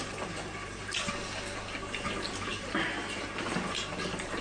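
People chewing fried chicken: scattered small wet clicks and smacks, with a few sharper ticks spread through.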